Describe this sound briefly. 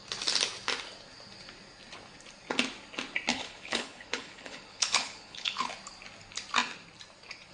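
Close-up sounds of a person eating blue swimmer crab: irregular crisp crunches and clicks of chewing and biting on crab meat and shell.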